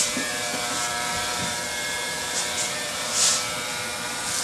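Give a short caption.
Electric barber hair clippers with a plastic guard attached, running with a steady buzz.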